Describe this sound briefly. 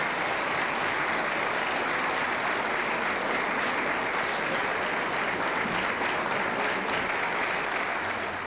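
Audience giving a standing ovation: dense, steady clapping throughout.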